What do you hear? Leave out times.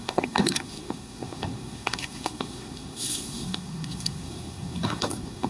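Small plastic glitter containers clicking and tapping as they are handled and opened, with three short hissy rattles of glitter being shaken out onto slime.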